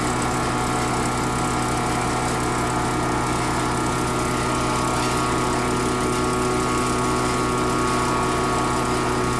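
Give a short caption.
Small engine of a portable track-welding machine running steadily at one constant speed, its pitch unchanging.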